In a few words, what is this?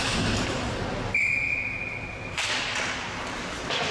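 whistle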